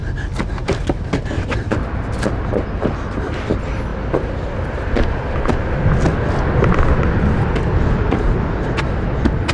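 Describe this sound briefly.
Footsteps on concrete pavement.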